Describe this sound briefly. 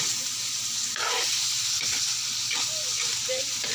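Ground pork and chopped tomatoes sizzling in a wok while being stirred with a spatula.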